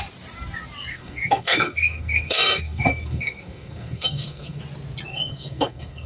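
Fingers scraping and tapping on a steel plate while picking up noodles: a few scattered sharp clinks, with one louder, short scrape about two and a half seconds in.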